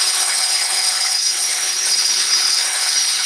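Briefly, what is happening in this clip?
Router spindle on a servo-driven CNC router running steadily.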